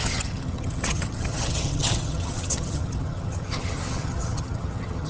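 Blue sterile drape from a dressing set being unfolded and handled by hand, rustling and crinkling in short irregular crackles.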